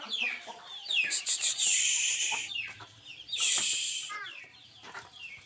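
Chickens and roosters clucking and squawking in several short, loud bursts, with quick falling calls between them, as they are let out of their pens.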